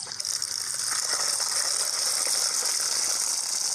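A stream of water pouring hard into a plastic basin of potatoes, a steady loud hiss and splash that starts abruptly a moment in, as the potatoes are rinsed.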